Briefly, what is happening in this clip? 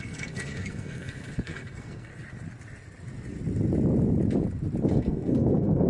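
Wind buffeting the microphone of a moving handheld phone.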